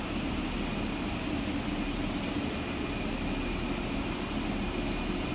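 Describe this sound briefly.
Steady running noise of a vehicle: an even rumble and hiss with a low hum underneath, unchanging throughout.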